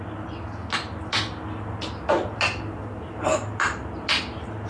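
African grey parrot making a series of sharp snapping clicks, about seven of them at irregular gaps over four seconds.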